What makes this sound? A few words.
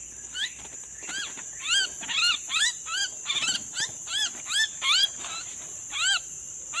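bird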